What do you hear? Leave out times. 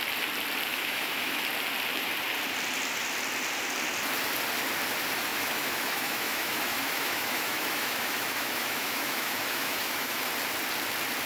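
Heavy rain pouring steadily as a dense, even hiss.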